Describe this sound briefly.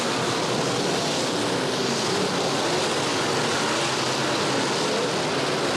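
A field of IMCA Modified dirt-track race cars running together at speed, their V8 engines making a steady, dense roar with several engine notes rising and falling.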